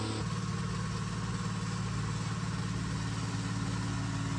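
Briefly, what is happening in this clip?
Timberjack 230 skidder's Detroit diesel engine running steadily, heard from the operator's seat.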